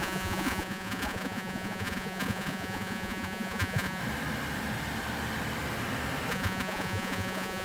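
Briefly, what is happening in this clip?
Isuzu road sweeping truck with a 120 hp turbo engine running with its sweeping gear working: a loud, steady mechanical noise.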